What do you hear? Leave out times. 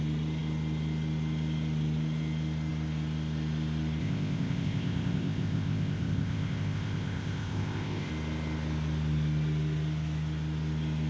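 Kubota BX2660 sub-compact tractor's three-cylinder diesel engine running steadily under working load.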